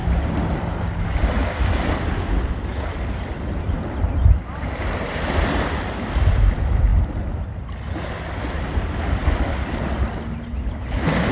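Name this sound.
ocean waves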